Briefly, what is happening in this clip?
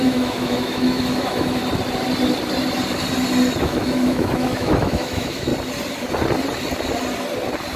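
Construction machinery running steadily with a constant-pitch hum and rough mechanical noise, at a fresh concrete pour.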